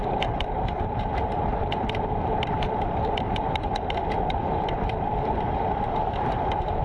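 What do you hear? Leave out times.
Wind and rolling noise on a bicycle-mounted action camera while riding: a steady, loud rush with scattered sharp ticks.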